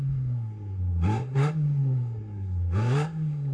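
Mitsubishi Lancer four-cylinder engine through a newly fitted HKS axle-back exhaust, free-revved in quick throttle blips. Its pitch shoots up and slides back toward idle four times, twice in quick succession about a second in.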